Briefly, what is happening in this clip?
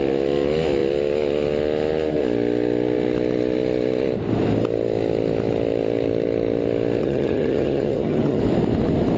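Rieju Marathon 125 AC's engine through an open exhaust with no silencer, revving up through the gears on a dirt track. The pitch climbs and drops back again and again with each shift.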